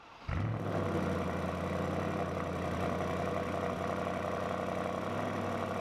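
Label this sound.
car exhaust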